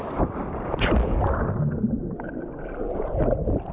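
A splash into the sea near the start, then muffled bubbling and gurgling heard underwater.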